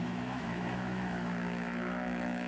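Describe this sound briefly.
Super Modified mud-racing ATV's engine held at high revs as it churns through deep mud and water.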